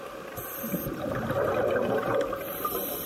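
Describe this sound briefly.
Scuba regulator breathing heard underwater: a hiss of inhaling.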